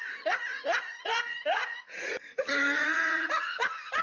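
A high-pitched voice laughing loudly in a run of short, falling "ha" syllables, about two or three a second, broken by a drawn-out held note a little past the middle.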